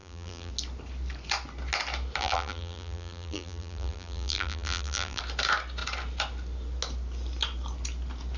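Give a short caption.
Close-miked chewing and wet mouth sounds of eating crab and lobster in thick gravy, with many crunches and clicks as shell pieces are bitten and sucked.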